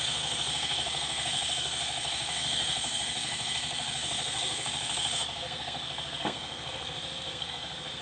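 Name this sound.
band saw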